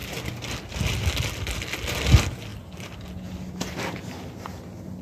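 Crinkling and rustling as small brake parts are handled, with a dull knock about two and a half seconds in and two light clicks around four seconds in.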